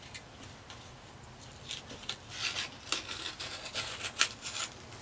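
Paper backing liner being peeled off a self-adhesive pad, crinkling and rustling in a run of short bursts with a few sharp crackles, starting about one and a half seconds in.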